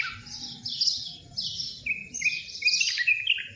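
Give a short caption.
Small birds chirping and twittering in quick runs of short, high calls, with brief pauses between runs.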